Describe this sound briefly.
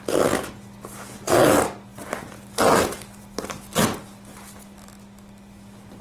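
Tear strip being ripped along a FedEx Express cardboard box.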